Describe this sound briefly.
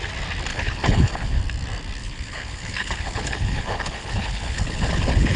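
Downhill mountain bike running fast over a rough dirt trail, heard from on the bike: continuous tyre noise on dirt with irregular rattles and knocks as the bike hits bumps and rocks.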